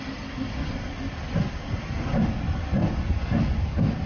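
Steam locomotive pulling away: exhaust chuffs begin about one and a half seconds in, at about two a second, over a steady hiss of steam.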